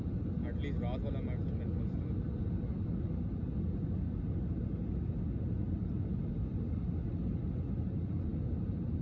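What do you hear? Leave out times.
Airbus A320 cabin noise on final approach: a loud, steady, low roar of the engines and the air rushing past the airframe with the flaps extended, heard from inside the cabin.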